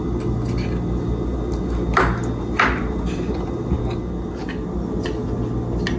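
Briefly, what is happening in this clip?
Kitchenware handling.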